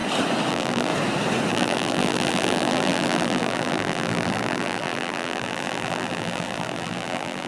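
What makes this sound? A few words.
ocean surf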